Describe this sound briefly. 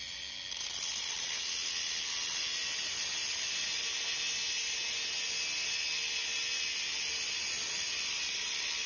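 Ryobi cordless angle grinder cutting through steel rebar, a loud steady high grinding hiss.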